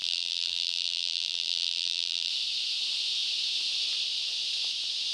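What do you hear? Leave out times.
Dense chorus of insects making a steady, high-pitched drone without a break.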